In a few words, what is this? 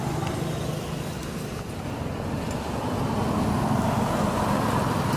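engine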